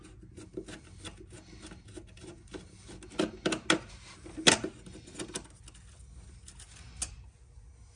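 Screwdriver working the screws out of a metal trim strip: small metal scrapes and clicks, with a cluster of sharper clicks about three and a half to four and a half seconds in.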